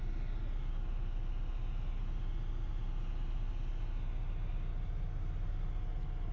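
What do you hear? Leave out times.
Semi truck's diesel engine running at a steady idle, heard from inside the cab as an even low hum.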